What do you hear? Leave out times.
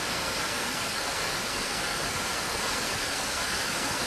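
Crabtree Falls' cascades rushing steadily over rock, the creek running high after heavy rain.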